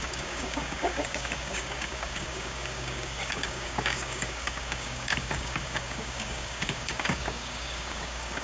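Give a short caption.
Scattered small clicks and taps of plastic parts being handled as a replacement #74 bulb and its socket are worked into the back of a truck's instrument cluster, over a steady low hum.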